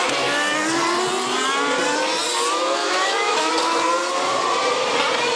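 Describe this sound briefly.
Several 2013 Formula One cars' 2.4-litre V8 engines, one after another, downshifting into a slow corner and accelerating hard out of it on a wet track. Their high engine notes overlap and rise and fall almost without a break.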